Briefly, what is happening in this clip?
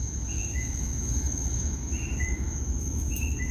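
Night insects: a steady high-pitched trill.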